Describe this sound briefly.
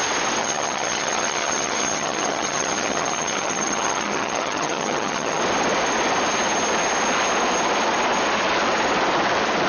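SA330J Puma helicopter hovering close by.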